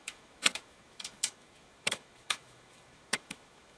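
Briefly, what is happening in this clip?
Plastic lower case of a Dell Chromebook 11 3120 being snapped back onto the laptop: a quick run of sharp plastic clicks as its clips catch.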